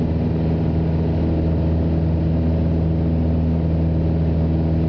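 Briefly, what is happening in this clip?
Single-engine Piper PA-28-181 Archer II's four-cylinder Lycoming engine and propeller running steadily at full takeoff power through the takeoff roll and into the climb, heard from inside the cockpit.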